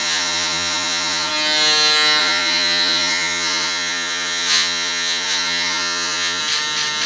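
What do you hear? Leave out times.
Andis foil shaver running with a steady electric hum as it is worked over the bottom of a skin fade. Its pitch wavers briefly a few times.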